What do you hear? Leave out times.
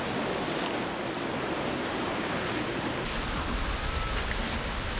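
Paramount center console's single Mercury outboard running through rough surf.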